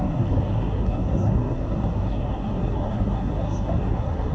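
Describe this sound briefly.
Steady low outdoor rumble, with faint brief high chirps scattered through it.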